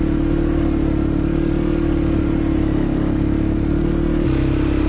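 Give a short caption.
A CFMoto CFORCE 450L quad bike's engine running steadily under way, heard from on the machine.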